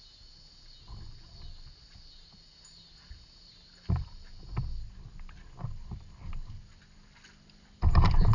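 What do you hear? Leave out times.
Knocks, bumps and scraping on a kayak's hull and cockpit as a dog is lifted aboard and moves about inside.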